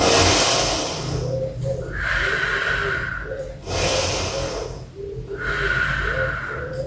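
A woman's slow, quiet breathing while holding a stretch: three audible breaths, about one every three and a half seconds.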